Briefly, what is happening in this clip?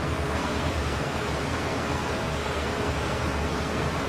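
Bank of electric wind-generator fans running steadily: an even rushing noise with a constant hum.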